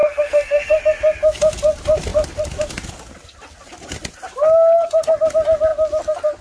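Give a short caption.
Chickens clucking as they are fed grain.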